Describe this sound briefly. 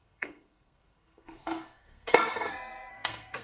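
Pots, lids and metal utensils being handled on a kitchen counter and stove: scattered knocks and clinks.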